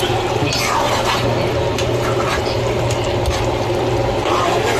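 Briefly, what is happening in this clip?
Chicken drumsticks with onion and tomato sizzling in a frying pan, turned over with a spatula that scrapes and knocks against the pan now and then. A steady low hum runs underneath.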